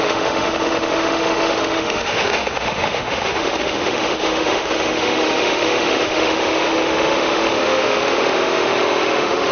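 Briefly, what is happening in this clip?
Racing kart engine running hard at race pace, its pitch rising and falling through the corners.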